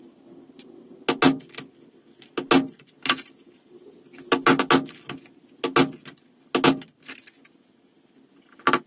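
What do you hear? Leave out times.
Wooden mallet striking a stitching chisel through vegetable-tanned leather, punching stitch holes.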